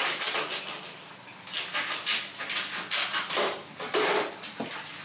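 Plastic packaging of a rack of pork baby back ribs crinkling and rustling in irregular bursts as it is cut open and handled.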